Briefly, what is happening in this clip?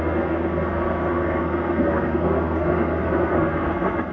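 Receiver audio from a Yaesu FTdx1200 HF transceiver in lower sideband: a steady hiss of 80-metre band noise as the main dial is turned slowly up the band. Faint signals slide past as short gliding tones.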